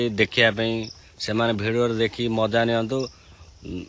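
A man talking in short phrases with brief pauses, over a faint steady high-pitched tone.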